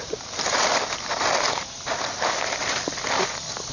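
Footsteps crunching and rustling through dry leaf litter, in irregular bursts.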